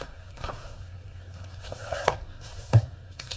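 Trading-card packs and their plastic wrapping being handled on a tabletop: light rustling with a few sharp taps, the loudest about two and a half seconds in.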